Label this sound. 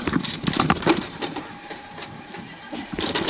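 metal roofing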